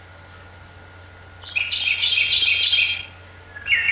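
Songbird chirping: a rapid run of high chirps lasting a second and a half, then a shorter call near the end.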